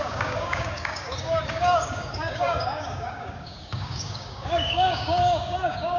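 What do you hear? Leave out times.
A basketball being dribbled on a hardwood gym floor during a game, with sneakers squeaking in short, repeated chirps and players' voices calling out, all echoing in a large gymnasium.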